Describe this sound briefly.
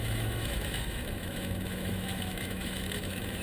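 Mini Cooper heard from inside the cabin while driving on a wet road: steady engine drone over a constant hiss of tyres on wet pavement.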